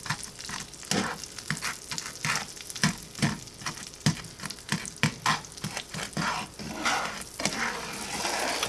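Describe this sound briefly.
Butter, brown sugar and spices sizzling as they melt in a skillet, stirred with a slotted spatula that scrapes and taps the pan bottom over and over.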